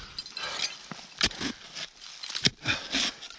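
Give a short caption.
Ice axe and crampons crunching and scraping in snow on rock as a winter climber moves up.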